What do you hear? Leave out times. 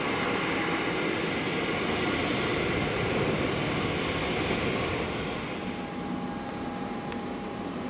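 Jet engines of an Airbus A340-300 (four CFM56-5C turbofans) running as the airliner rolls out and turns off the runway after landing: a steady jet rumble with a whine. It grows a little louder.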